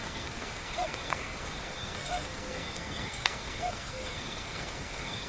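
Steady rainfall with a short rising-and-falling call repeating three times, about every one and a half seconds. Two sharp clicks stand out, one a little past halfway and one near the end.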